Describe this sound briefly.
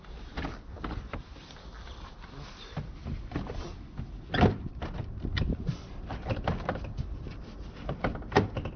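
Plastic knocks, clicks and thuds as a BMW G30 5 Series front bumper cover is worked loose and pulled off the car by hand.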